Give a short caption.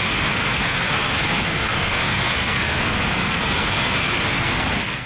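Strong rear-flank-downdraft wind and rain of a supercell rushing past, buffeting the microphone in a steady heavy roar of noise.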